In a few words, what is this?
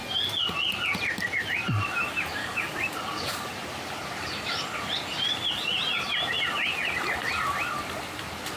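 bird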